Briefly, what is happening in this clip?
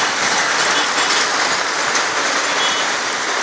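Dense multi-lane road traffic: a steady wash of engine and tyre noise from cars, trucks and buses.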